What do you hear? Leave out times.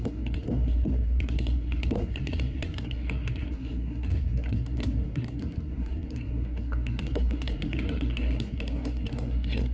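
Long fingernails scratching over a framed canvas art print: a dry rasp across the canvas weave that swells and fades stroke by stroke.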